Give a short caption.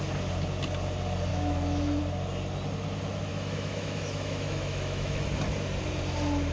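Kubota U17-3 mini excavator's three-cylinder diesel running steadily under work, with a higher tone coming in and out several times as the boom, arm and bucket are worked to dig and load soil.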